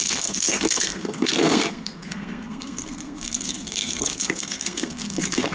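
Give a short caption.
A utility knife cuts into a scored bar of dry soap and snaps off its small cubes with a crisp crunching and crackling.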